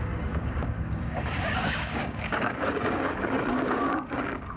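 Radio-controlled monster truck driving hard on a gravel lot, its tires churning and scattering loose stones, in a steady loud rumble with scratchy gravel noise.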